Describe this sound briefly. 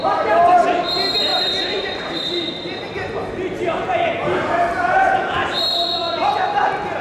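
Shouting voices echoing in a large sports hall.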